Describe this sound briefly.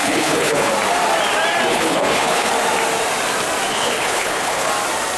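Tennis rally on a clay court.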